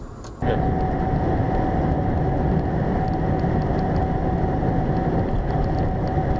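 Steady driving noise of a moving car heard from inside: engine and road hum with a faint steady whine. It starts abruptly about half a second in, after a brief drop in level.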